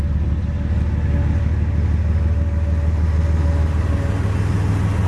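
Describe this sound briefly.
Norfolk Southern and Canadian Pacific GE diesel locomotives passing close by at the head of a freight train.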